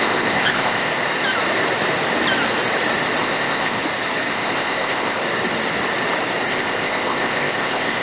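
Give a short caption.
A steady, high-pitched trilling chorus from the woodland, unbroken throughout.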